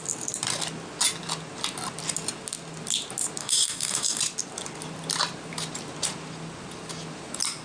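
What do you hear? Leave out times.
Pliers snipping, twisting and prying thin metal connector tabs off the ends of 18650 lithium-ion cells.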